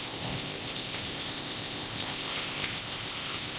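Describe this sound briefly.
Coconut oil and butter sizzling in a hot non-stick wok over a gas flame.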